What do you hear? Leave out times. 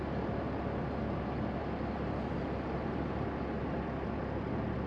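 Deere 75G excavator's diesel engine running steadily while it is unloaded.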